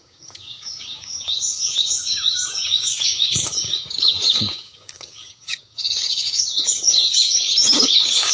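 Rapid, high chirping of cinereous tit (gelatik batu) calls, from an original call recording played as a lure to draw the birds in. It breaks off briefly about four seconds in, then resumes.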